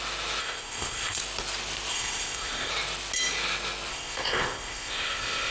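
Kitchen utensils clinking against bowls and board: a few sharp clicks, the loudest about three seconds in. Under them runs a faint steady sizzle from sliced kohlrabi sautéing in butter in a frying pan.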